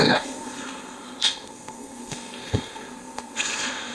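A single sharp click about one and a half seconds in, then a soft low thump about a second later, over quiet room tone in a small room.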